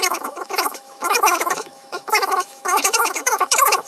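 A small animal calling in repeated bursts, each lasting about a third of a second to a second, with short gaps between them.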